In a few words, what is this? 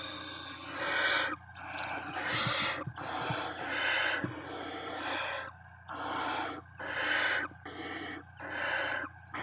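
barn owl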